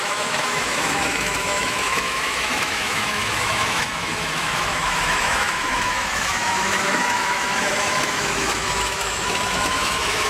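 Model train running on its layout track: a steady electric motor whine that wavers slightly in pitch, over a continuous hiss.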